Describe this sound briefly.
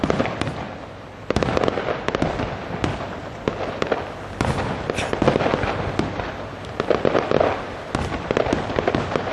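Aerial fireworks display.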